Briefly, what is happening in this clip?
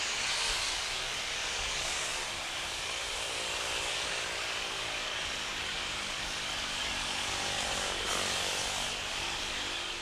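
Airbus A320 jet engines.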